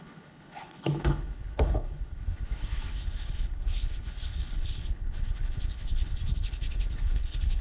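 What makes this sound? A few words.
rag rubbing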